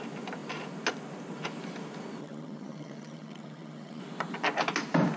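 Hands fitting metal wing nuts onto bolts under a virtual pinball cabinet: scattered light clicks and taps over a steady low hum. About four and a half seconds in comes a quick run of clicks, ending in a louder knock against the cabinet.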